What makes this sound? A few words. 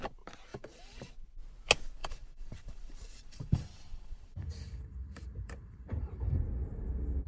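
power seat motor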